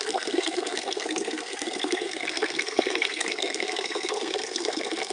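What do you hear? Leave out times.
A thin stream of water falling from a clay statue into a shallow pond, splashing steadily.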